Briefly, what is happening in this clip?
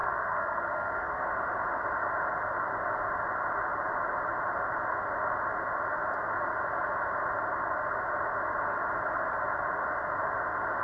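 Steady receiver hiss from the Kenwood TS-930S HF transceiver, held to a narrow band of mid pitches as through the radio's audio filter, with a few faint steady tones in it.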